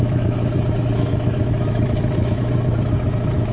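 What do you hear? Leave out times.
Small outboard motor on an inflatable boat running at a steady speed: an even, unbroken engine drone.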